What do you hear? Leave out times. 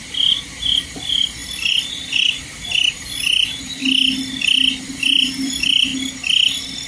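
Insects chirping.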